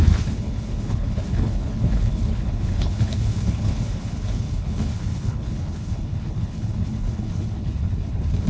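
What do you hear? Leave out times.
Car driving, heard from inside the cabin: a steady low rumble of road and engine noise.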